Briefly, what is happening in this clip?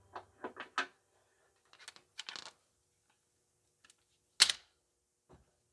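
Metal hand tools clicking and clattering in short scattered clicks and small clusters of clicks.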